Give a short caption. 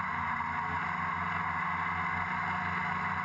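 Radio-controlled helicopter's motor and rotor running steadily, heard from the camera on board.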